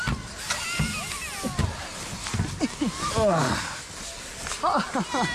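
People's voices talking and calling out in short phrases.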